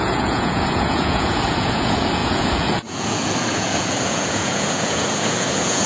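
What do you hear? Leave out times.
Steady rush of a small waterfall pouring into a pool.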